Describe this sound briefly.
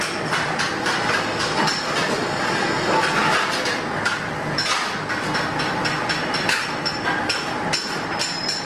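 Sheet-metal roll-forming machines running, their open gears and rollers giving a continuous metallic clatter and rattle as steel strip is rolled into a curved mudguard.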